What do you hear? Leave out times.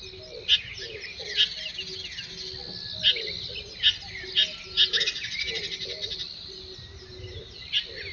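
Woodland birds chirping.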